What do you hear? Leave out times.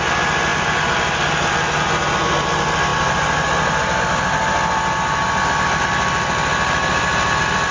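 Engine-driven mobile rice mill running steadily, its engine and spinning huller and polishing wheel making a constant machine drone with a steady whine.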